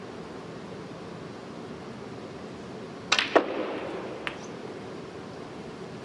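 Snooker cue striking the cue ball, then about a quarter-second later a louder clack as the cue ball hits the pack of reds, with a brief rattle of balls and one more click about a second later: a shot opening up the reds.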